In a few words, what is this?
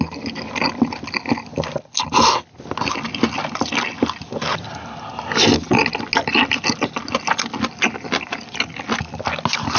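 eating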